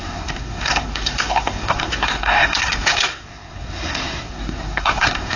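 Irregular sharp clicks and knocks of a hard plastic toy tractor being handled and tapped on, with a cluster of knocks near the end.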